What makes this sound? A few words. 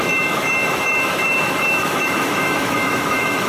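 freight train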